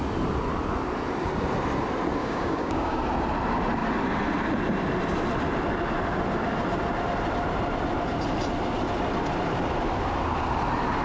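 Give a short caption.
Juiced HyperScrambler 2 e-bike on the move: steady wind and road noise from riding, with a faint steady whine throughout that is typical of its hub motor under power.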